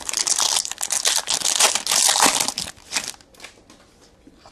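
Plastic trading-card pack wrapper crinkling and tearing as it is opened and handled, a dense crackling for about three seconds, loudest near the middle. It thins to a brief rustle and a few light ticks.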